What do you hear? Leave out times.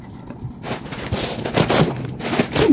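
Plastic mailer bags crinkling and rustling as packages are handled, with scattered sharp knocks and thumps.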